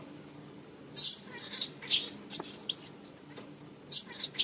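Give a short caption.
Newborn macaque crying in short, very high-pitched squeals, coming in three bunches of several squeaks each, a sign of the baby's distress.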